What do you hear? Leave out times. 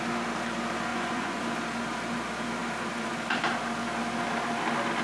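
Chocolate tempering machine running with a steady mechanical hum.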